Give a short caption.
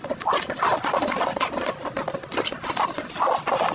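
Close-miked wet eating sounds: lip smacks, chewing and slurps of saucy food.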